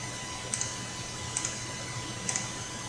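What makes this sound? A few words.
computer mouse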